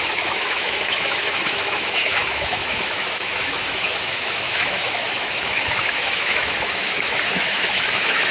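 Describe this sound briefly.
Steady rush of flowing stream water, with a few faint knocks over it.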